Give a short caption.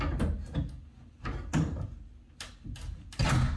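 Wooden closet door trim being pried and knocked off its frame with a hand tool, held by rusty nails: a run of knocks, creaks and thuds.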